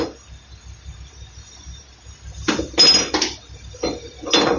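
Metal tools and parts clinking and clattering against each other as they are handled at a front brake disc and wheel hub. There is a clatter at the start, a run of three clinks in the middle and another clink shortly before the end.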